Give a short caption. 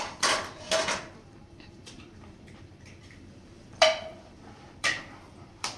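Dishes and cooking utensils clinking and knocking.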